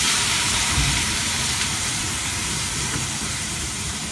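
Chicken broth poured into a hot wok of frying shredded chicken, hissing and steaming loudest in the first second and then easing to a steady sizzle. A sharp click near the end.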